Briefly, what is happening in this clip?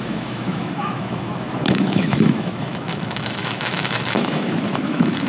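Aerial fireworks display.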